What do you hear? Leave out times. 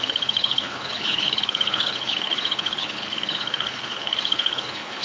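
Chirping insect, cricket-like.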